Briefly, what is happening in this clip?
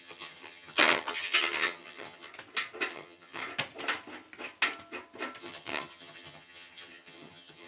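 Scattered metallic clicks and knocks as the lower blade guide bearings of a Record Power BS250 10-inch bandsaw are adjusted and the lower wheel door is handled.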